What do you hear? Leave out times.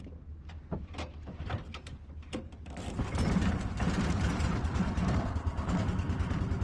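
Small recoil-start boat engine running.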